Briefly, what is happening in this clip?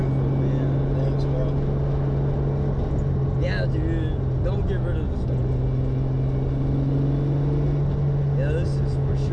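Turbocharged 2JZ-GTE inline-six of a 1996 Lexus SC300, heard from inside the cabin as a steady low engine drone.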